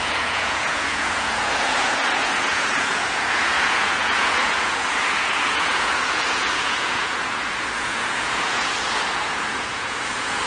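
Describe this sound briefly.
Road traffic.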